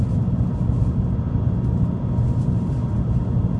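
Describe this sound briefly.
Cabin noise inside a Tokaido Shinkansen train pulling away from a station and gathering speed: a steady low rumble of the running train.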